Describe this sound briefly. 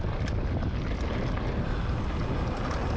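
Wind buffeting the microphone as a mountain bike rolls fast down a dirt trail, with tyre noise and frequent knocks and rattles from the bike over bumps.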